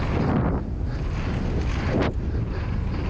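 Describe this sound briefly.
Wind rushing over an action camera's microphone while a downhill mountain bike runs fast over a rough dirt and rock trail, its tyres and frame rattling steadily. Spectators shout along the course, and a few short high squeaks cut through.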